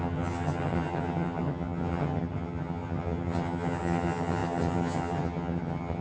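Steady low rumble of a double-decker bus in motion, heard from inside on the upper deck, with a few sharp rattles and clicks from the cabin.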